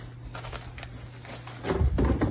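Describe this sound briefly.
Handling bumps and knocks.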